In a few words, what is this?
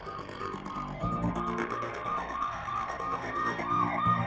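siren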